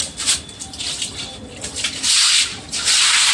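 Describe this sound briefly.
Repeated strokes of a brush scrubbing on a wet surface, in runs of quick strokes broken by short pauses.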